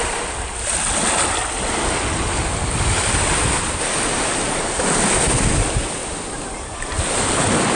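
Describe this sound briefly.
Small waves breaking and washing up onto a sandy beach.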